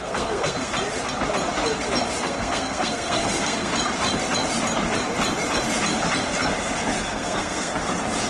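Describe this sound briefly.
A train's coaches rolling past, steel wheels clicking over the rail joints in a steady run of clicks, over a continuous rumble and hiss.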